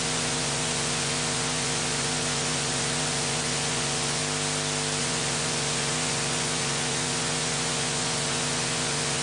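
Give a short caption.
Steady electrical mains hum with a layer of hiss under it, unchanging, as from an open microphone or sound system with no one speaking.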